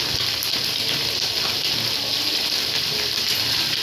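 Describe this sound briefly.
Semolina halwa mixture boiling in a metal kadai.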